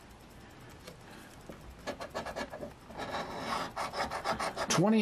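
Coin scratching the coating off a scratch-off lottery ticket on a wooden table, in quick repeated strokes that start about two seconds in and grow louder.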